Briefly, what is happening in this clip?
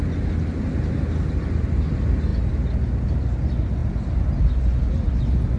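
Steady low rumble of outdoor field ambience, with a fainter hiss above it.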